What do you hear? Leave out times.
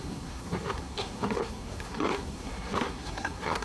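Dry chunks of Turkistan white edible clay crunched between the teeth: loud, irregular crunchy bites and chewing.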